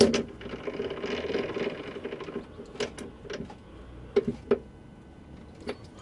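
Light metal clicks and knocks as a small aluminium part is set in a three-jaw lathe chuck and the jaws are wound in with the chuck key, with a quieter steady mechanical whirring from about half a second in to about two and a half seconds.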